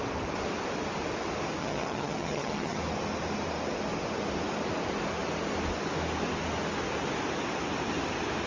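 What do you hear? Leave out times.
The Aare's glacial meltwater rushing through a narrow limestone gorge: a steady, unbroken noise of fast white water.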